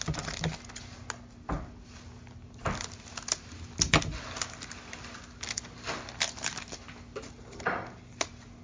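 Pokémon trading cards being handled, with irregular crisp clicks and slides as the cards are flicked through and set down. A faint steady hum runs underneath.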